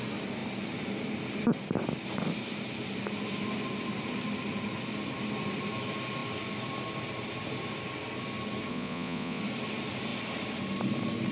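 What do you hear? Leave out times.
Automatic car wash machinery running: a steady whir of motors and spraying water as the cloth wash strips swing against the car.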